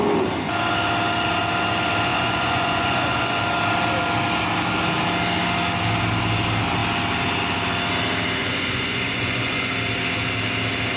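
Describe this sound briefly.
Heavy rescue trucks' diesel engines idling close by: a loud, steady drone with a held hum.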